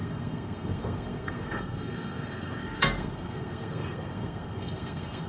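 Toothbrush scrubbing teeth in short scratchy strokes during the second half, with a brief hiss and a single sharp click about two and a half seconds in.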